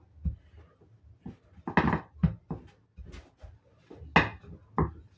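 Wooden rolling pin rolling out bread dough on a wooden table: irregular knocks and rolling strokes as the pin meets the table, the loudest knock about four seconds in.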